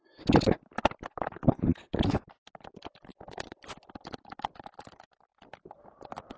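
A boiler cover panel and its screws being handled and fitted with a screwdriver. A quick run of loud knocks and clatters comes about half a second in, then lighter clicks and rattles.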